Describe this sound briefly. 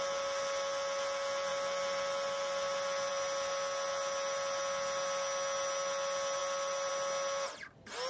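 Bosch Aquatak 125 electric pressure washer running under load: a steady high whine from its motor and pump over the hiss of the narrow water jet striking concrete.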